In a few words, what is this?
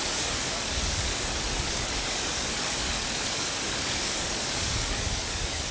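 stream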